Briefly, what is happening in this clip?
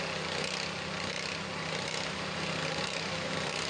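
Massey Ferguson lawn garden tractor's small engine running steadily at idle.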